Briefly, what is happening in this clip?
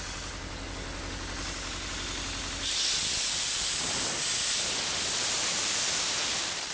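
John Deere diesel engine of an Atlas Copco XAS90 rotary screw air compressor running steadily.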